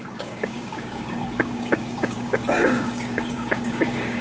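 Aquarium water dripping and splashing in short irregular drops over a steady low hum, the drops coming thicker from about one and a half seconds in.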